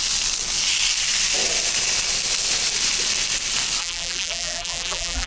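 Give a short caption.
Pizza slices sizzling in a hot frying pan, a steady hiss of frying.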